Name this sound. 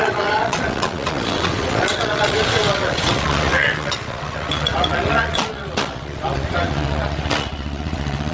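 glasses clinking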